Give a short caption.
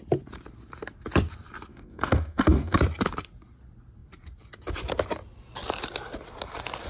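Hands handling and opening a small cardboard toy-car box.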